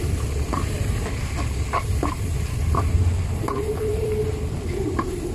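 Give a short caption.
Long metal ladle stirring and scraping in an aluminium wok, with irregular clinks of metal on metal, while mushrooms and mixed vegetables fry in melting margarine with a low sizzle.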